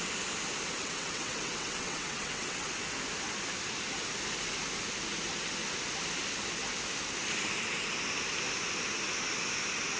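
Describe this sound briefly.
Man-made waterfall cascading down a rock wall into a pool: a steady, unbroken rush of falling water.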